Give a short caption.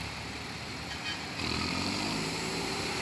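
Diesel engines of farm tractors running as they drive slowly past in a procession.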